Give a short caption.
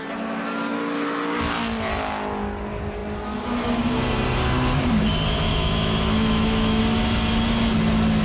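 Several vintage small-engined sedan race cars at full throttle.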